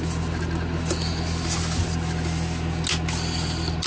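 A cardboard product box being handled and opened by hand, with two sharp clicks or taps of the cardboard about three and four seconds in. A steady low hum runs underneath.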